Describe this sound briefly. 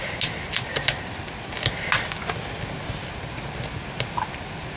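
Small, sharp clicks of fingers handling foam adhesive dimensionals on a cardstock label, peeling off their backing and pressing them down.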